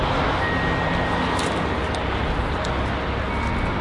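Steady outdoor background noise, like traffic or wind, with a few faint light clicks.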